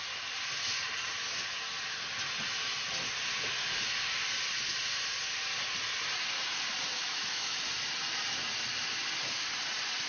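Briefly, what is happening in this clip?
Steam locomotive's safety valves blowing off.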